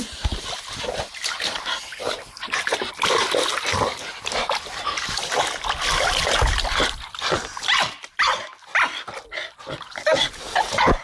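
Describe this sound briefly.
Two Staffordshire bull terriers playing rough over a basketball: short barks and other dog noises in quick irregular bursts, with water splashing in a paddling pool.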